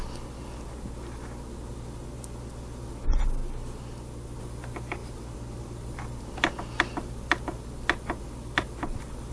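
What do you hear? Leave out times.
Scattered clicks, taps and scrapes of hands handling equipment and leads on a wooden workbench.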